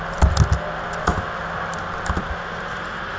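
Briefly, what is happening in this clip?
Computer keyboard keystrokes, sparse and irregular: a handful of sharp key clicks.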